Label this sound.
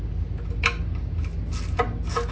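wrench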